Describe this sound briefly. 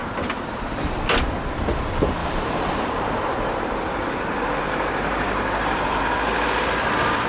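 Electric tram rolling slowly along its track.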